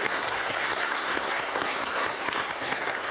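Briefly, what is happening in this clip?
Audience applauding.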